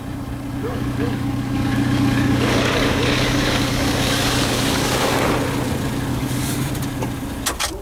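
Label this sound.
car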